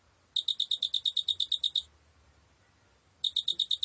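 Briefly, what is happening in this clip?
큰알락귀뚜라미 cricket calling, recorded at 28 °C.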